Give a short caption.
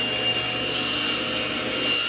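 Table saw running with its blade set just barely above the table, making shallow shoulder cuts around a small square wooden blank pushed across it on a crosscut sled. A steady whine throughout, with the cutting noise coming and going over several passes.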